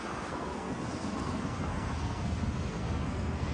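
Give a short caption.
Wind buffeting the microphone: a steady low rumble with a rushing hiss.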